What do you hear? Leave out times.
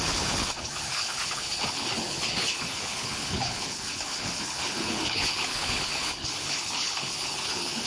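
Two-station bottle-cap foil liner inserting machine running: a steady hiss of compressed air.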